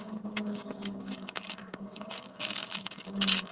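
Crinkling and rustling of a thin plastic sachet being handled, loudest about two and a half seconds in, after a few light clicks and taps.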